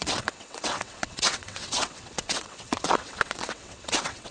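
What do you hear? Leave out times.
Footsteps of a group of people walking on snow-covered ground.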